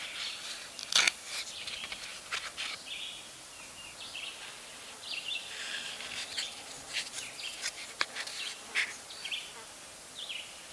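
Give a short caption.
Woodland ambience of birds and insects.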